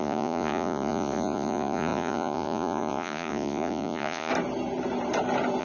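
JCB 3DX backhoe loader's diesel engine running steadily under hydraulic load while the backhoe dumps soil and swings back to dig, with a few sharp metallic clanks from the bucket and boom in the middle.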